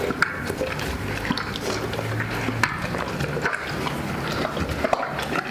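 An 80 kg mastiff-type dog eating roast chicken scraps off the floor, chewing and crunching bones with many short sharp cracks while it noses around the scraps.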